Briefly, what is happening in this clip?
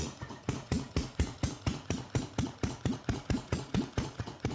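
Bengs Modellbau 'Karl' model hit-and-miss stationary engine running slowly at about 200 rpm.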